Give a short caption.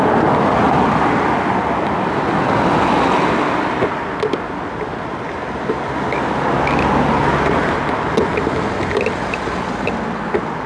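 Road traffic heard from a moving bicycle.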